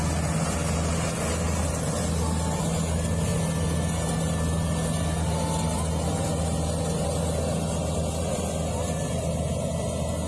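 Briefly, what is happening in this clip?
Rice combine harvester's engine running steadily under load, a loud low drone that pulses regularly.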